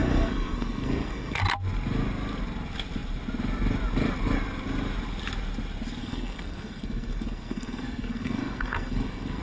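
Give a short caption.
Yamaha Grizzly 700 ATV's single-cylinder engine running at low speed while the quad pushes through dense brush, with a few sharp knocks.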